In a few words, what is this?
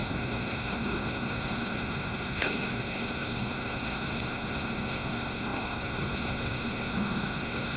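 cricket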